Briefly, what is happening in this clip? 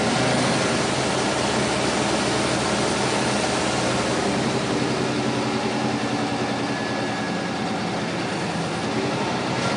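Scania L94 single-deck bus's diesel engine and ZF automatic gearbox heard from inside the saloon while under way, the engine note rising and falling several times as it pulls through the gears, over steady road noise with a few light rattles.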